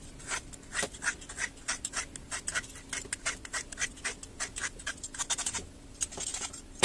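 Fork scraping and clicking against a plate in quick, irregular strokes, with one louder knock near the end.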